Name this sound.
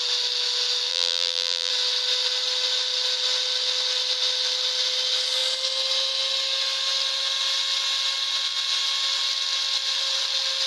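angle grinder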